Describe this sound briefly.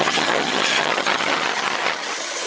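Jet engines of a Boeing 737-800 on low final approach, a loud steady roar with a faint high whine, with wind buffeting the microphone.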